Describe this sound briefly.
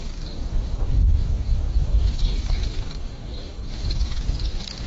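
Diamond firetails bathing in a shallow pond: about five short bursts of light splashing and wing fluttering, faint against low rumbles on the microphone.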